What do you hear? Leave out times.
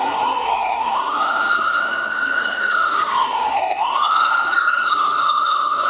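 Ambulance siren wailing.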